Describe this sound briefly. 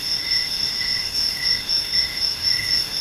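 Night insects calling steadily.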